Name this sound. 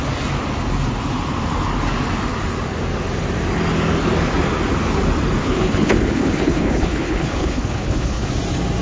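road traffic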